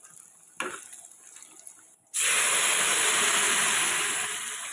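Liquid poured from a pot into a pan of yellow peas: a loud rushing hiss that starts suddenly about two seconds in and slowly fades. A short clatter comes about a second in.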